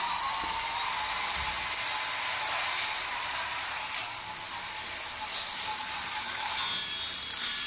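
Battery-powered toy Thomas train's small geared motor running as it travels along its plastic track: a thin whine with a rattle of gears and wheels.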